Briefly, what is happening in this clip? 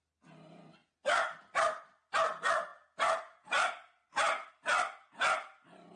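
A toilet flushing with a steady rush of water.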